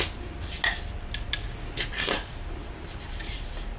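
A handheld deburring tool's carbide blade scraping around the cut edge of a PVC pipe, chamfering it in a series of short scraping strokes. The loudest stroke comes a little after two seconds in.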